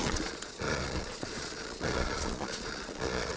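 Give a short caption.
Mountain bike running fast down a rough woodland dirt trail: continuous tyre rumble on dirt and roots, with frequent knocks and rattles from the bike over bumps.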